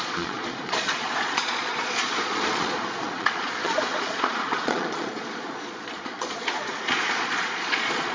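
Ice hockey play: skates scraping across the ice under a steady hiss, punctuated by sharp clacks of sticks and puck against sticks and boards, with voices calling out.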